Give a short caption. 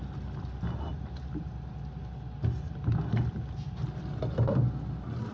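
A spatula stirring chicken through thick gravy in a nonstick pan.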